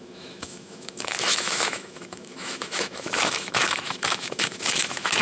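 Irregular bursts of crinkling and rustling from something being handled, beginning about a second in and coming thick and fast toward the end.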